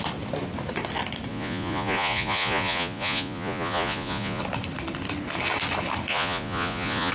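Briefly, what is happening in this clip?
A tape-covered paper blind bag being crumpled and torn open by hand.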